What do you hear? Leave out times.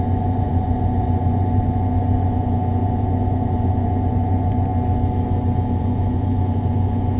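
MAN Lion's City G NG313 articulated bus's CNG engine, heard from directly above the rear engine compartment, running at a steady speed, as at idle. A deep, constant hum with a steady whine above it.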